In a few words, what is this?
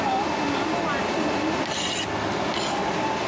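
ambience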